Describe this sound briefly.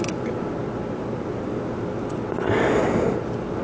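Workshop handling noises from tools and metal parts at a motorcycle stator being worked on.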